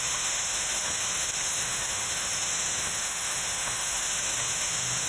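Onions, carrots, celery and shredded chicken sizzling steadily in olive oil in a large pot over medium heat.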